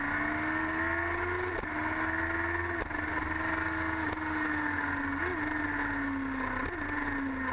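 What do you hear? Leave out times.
Racing sidecar outfit's engine running hard at racing speed, its pitch rising and falling through the corners.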